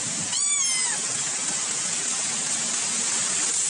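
A cat meowing once, a short high call that rises and falls, about half a second in, over a steady hiss.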